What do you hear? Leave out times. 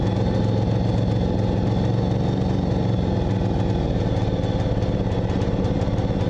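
John Deere walk-behind lawn mower's single-cylinder engine running steadily with no load, its speed wavering slightly now and then: a roadside-found mower that has been brought back to life.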